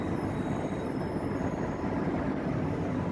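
Steady running noise inside the cab of a diesel locomotive converted to electric traction as it moves along the track, with wheels running on the rails.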